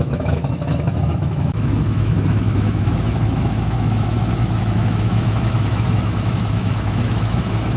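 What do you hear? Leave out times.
Car engine running steadily at low revs, with no hard full-throttle run.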